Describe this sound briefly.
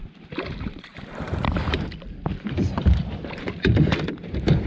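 Irregular knocks and clatter with water noise on and around a Tucktec folding kayak on the water.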